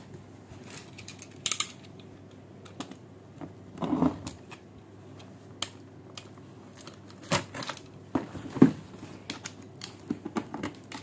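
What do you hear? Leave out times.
Packaging of a bazooka bubble gun toy being handled and opened: irregular clicks and knocks.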